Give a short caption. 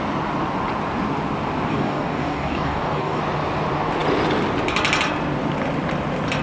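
Diesel engine and hydraulics of a Hitachi Zaxis 870 long-reach excavator running steadily as the boom and arm are raised.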